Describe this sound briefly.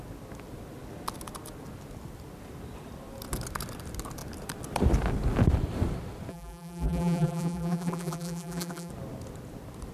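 Typing on a laptop keyboard: scattered, light key clicks as commands are entered.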